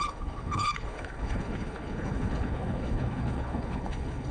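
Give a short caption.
Wind buffeting the action-camera microphone over road and traffic rumble while riding a bicycle.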